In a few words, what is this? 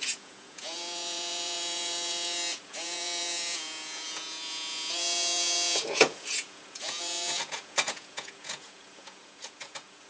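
electric screwdriver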